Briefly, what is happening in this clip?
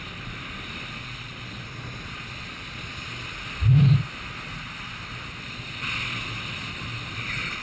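Steady rush of wind on an onboard camera microphone and skate wheels on asphalt during a high-speed inline downhill run.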